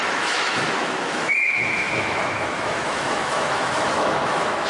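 Ice hockey referee's whistle blown once, a single high steady blast of just over a second starting about one and a half seconds in, the signal that stops play. Under it runs the steady noise of the rink.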